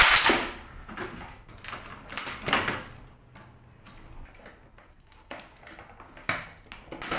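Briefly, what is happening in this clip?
A small hammer tapping on an old wooden cabinet frame in bouts of rapid, ringing strokes. Between the bouts are quieter knocks and clicks from the wood being handled.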